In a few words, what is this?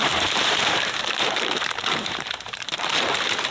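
tent fabric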